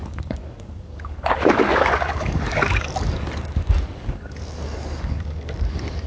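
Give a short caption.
Water splashing around a boat during a fish fight.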